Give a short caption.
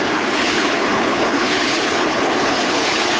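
Harrier GR9A jump jet's Rolls-Royce Pegasus vectored-thrust turbofan running at high power in the hover, a steady, loud rushing jet noise with a faint whine through it.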